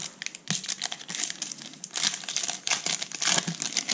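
Foil trading-card pack being torn open and its wrapper crinkled, in irregular crackling rustles with the loudest clusters about two and three and a half seconds in.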